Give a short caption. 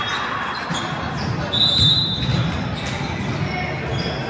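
Indoor volleyball play in a large, echoing gym: the ball is struck and hits the floor again and again, shoes squeak on the court, and players shout and call out.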